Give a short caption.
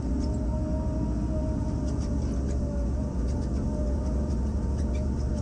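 Fishing boat's machinery running with a steady low drone and a steady whine on top while the net is hauled aboard, with scattered light clicks and knocks.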